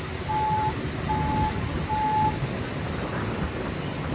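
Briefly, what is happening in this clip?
Heavy construction machinery running.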